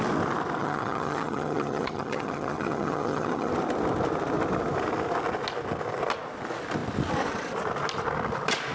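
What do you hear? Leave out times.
Skateboard wheels rolling on asphalt, a steady rumble.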